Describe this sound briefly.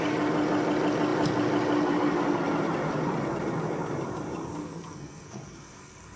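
Napkin paper folding machine running with a steady mechanical hum and a fast pulsing rhythm.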